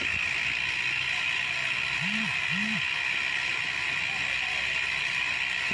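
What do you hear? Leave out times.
Bicycle coasting along a paved road: a steady high whirring hiss from the freewheel ratchet and tyres, with a few faint clicks.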